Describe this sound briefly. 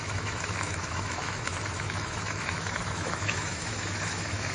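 Leafy greens sizzling as they are stir-fried in a wok and turned with a wooden spatula.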